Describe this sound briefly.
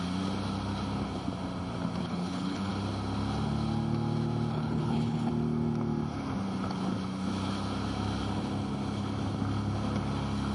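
Outboard motor of a RIB running at speed over a steady rush of wind and water.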